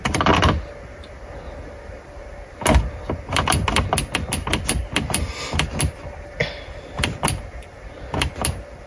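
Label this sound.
push button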